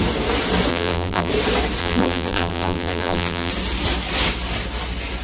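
Plastic packaging rustling and crinkling as a new slow cooker is lifted out of its box, with a few light knocks.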